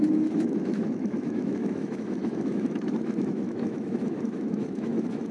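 Jet airliner cabin noise during the landing rollout: a steady low rumble of the engines and the wheels on the runway. A faint humming tone fades out about half a second in.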